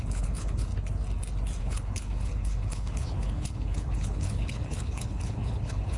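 Rabbit crunching napa cabbage leaf, a quick irregular patter of crisp chewing clicks, over a loud, steady low rumble.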